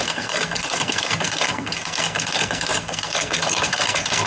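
ПМЗ-1А (Podolsk) sewing machine running at speed, stitching through a thick layer of leather and fabric: a rapid, even clatter.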